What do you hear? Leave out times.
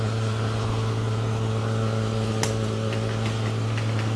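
Paintball markers firing many shots in rapid, irregular strings over a steady low hum.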